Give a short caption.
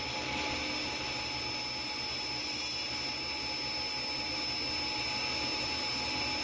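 Table saw running steadily, its blade trimming a thin slice, about a blade's width, off the edge of a wooden piece. A steady high whine sits over the noise of the blade.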